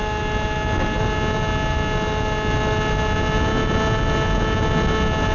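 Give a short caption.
Zagi v4 RC flying wing's motor and propeller running at steady throttle, a constant-pitch drone close to the onboard camera, with wind rumbling over the microphone.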